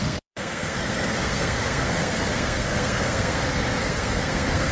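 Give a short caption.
Loud, steady rush of storm floodwater.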